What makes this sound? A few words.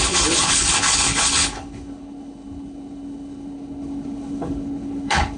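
wire brush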